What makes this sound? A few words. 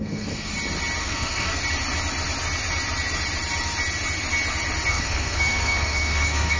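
diesel locomotive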